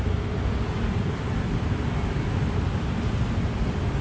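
Steady noise of road traffic from a busy city street, cars and motorbikes running by without any single passing vehicle standing out.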